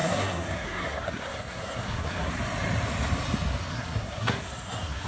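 Mahindra Thar SUV engine running as it drives across a ploughed field, its tyres churning through loose soil. There is a sharp click about four and a half seconds in.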